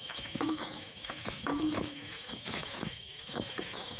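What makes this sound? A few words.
footsteps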